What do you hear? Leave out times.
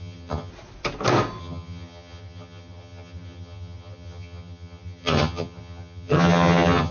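Coverstitch machine running in seven short stop-start runs, the last one longer, as it stitches down a seam allowance on sweatshirt fleece. A few light clicks come before the runs and one after.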